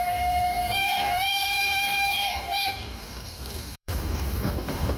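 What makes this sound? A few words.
steam locomotive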